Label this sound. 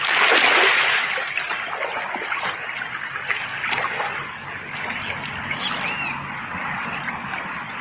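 cast net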